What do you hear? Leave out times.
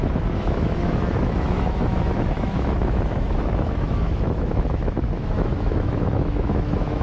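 Four-cylinder race car engine heard from inside the car at racing speed, its pitch climbing and dropping back repeatedly as it accelerates and lifts around the oval, under loud wind noise on the microphone.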